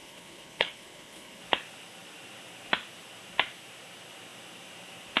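Lego rubber-band Vulcan mini gun firing: six sharp snaps at uneven intervals of about a second as rubber bands release one by one from its rotating barrel. Under them runs the faint steady whine of its small electric motor and worm-gear gearbox.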